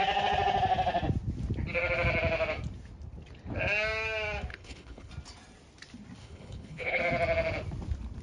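Zwartbles sheep bleating: four loud, wavering bleats about a second each, the third bending in pitch.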